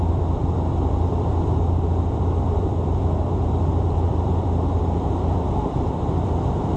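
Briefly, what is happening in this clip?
Steady drone of a Dash 8 Q400's twin turboprop engines and six-bladed propellers heard inside the passenger cabin in flight: a strong low hum under a constant rush of airflow and engine noise.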